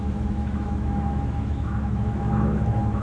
Okishimacho, Omihachiman, Shiga Prefecture, Japan - Airplane and Boat at Lake Biwa near Okishima
Small airplane and fishing boat recorded from the shore of Lake Biwa along Shiga Roiute 25 in Okishima-cho, Omihachiman CIty, Shiga Prefecture, Japan. Recorded with an Audio-Technica BP4025 stereo microphone and a Tascam DR-70D recorder.